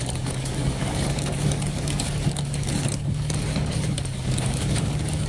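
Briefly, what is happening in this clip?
Heavy rain pounding on a vehicle's roof and windshield, heard from inside the cab, over the low hum of its engine.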